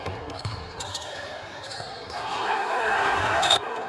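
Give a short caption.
Live basketball court sound: a ball bouncing on the hardwood floor, with players calling out to each other and sharp knocks of play.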